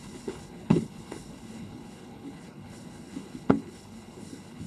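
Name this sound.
kitchen containers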